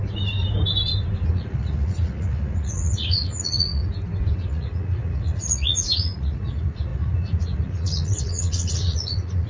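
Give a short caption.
Small birds chirping repeatedly over a steady low hum.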